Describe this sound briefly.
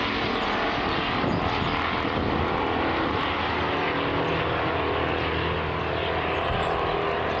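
Tupolev Tu-95 'Bear' four-engined turboprop flying overhead, a loud, steady, multi-toned propeller drone.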